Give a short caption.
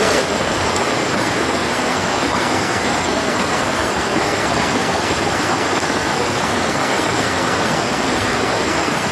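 Shallow stream water rushing steadily over and through a split-bamboo fish trap.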